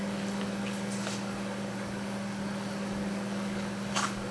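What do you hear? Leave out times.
Mayonnaise squeezed from a soft packet into a stainless steel bowl: a few faint squelches and light clicks over a steady low electrical hum.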